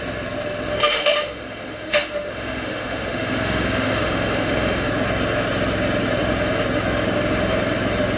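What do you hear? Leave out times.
Small gas engine on a homemade bandsaw mill idling steadily between cuts.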